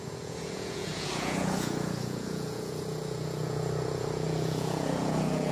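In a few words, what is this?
engine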